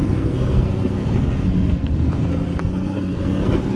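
Toyota Land Cruiser 200's V8 engine running at a steady pitch as the SUV crawls up a dirt track, with a few sharp clicks over it.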